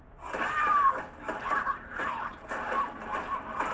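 High-pitched screaming: a string of shrill, wavering cries that starts about half a second in and keeps going.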